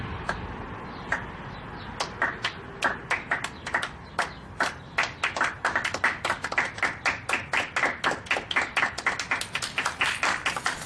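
A small group clapping their hands: a few scattered claps at first, then, from about two seconds in, steady applause at about four to five claps a second.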